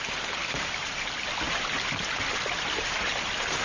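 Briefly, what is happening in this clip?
Shallow forest stream trickling steadily, with footsteps and a few sharp knocks and scuffs as people walk along the wet, stony streambed path.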